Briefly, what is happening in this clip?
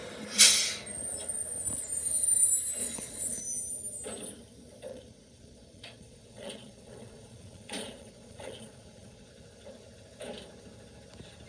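Garbage truck pulling up and stopping, heard through a house window: a sharp burst of air-brake hiss.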